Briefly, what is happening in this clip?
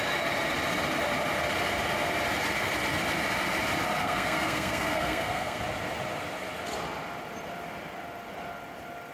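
A Hankyu Kyoto Line electric train passes over a level crossing.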